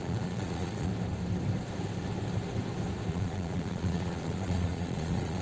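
Inside a car's cabin while driving in heavy rain: a steady hiss of rain and tyres on the flooded road over the low hum of the car's engine.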